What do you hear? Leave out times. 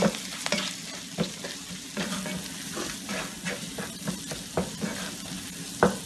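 Green chillies, curry leaves and ginger-garlic paste sizzling in hot oil and butter in a nonstick pot, with a wooden spatula scraping and tapping against the pan in frequent short strokes as it is stirred.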